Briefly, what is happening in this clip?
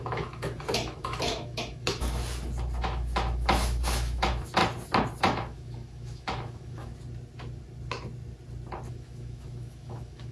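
Brush dabbing resin onto fiberglass matting.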